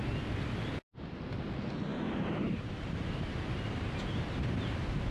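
River water rushing in a steady noisy wash, briefly cutting out for an instant about half a second in.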